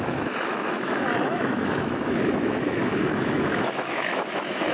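CH-53 heavy-lift military helicopter flying past, its rotor and turbine engines making a steady, dense noise.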